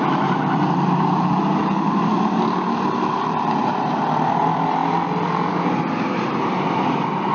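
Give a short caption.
Bomber-class stock race cars' engines running at racing speed on an oval track, loud and continuous.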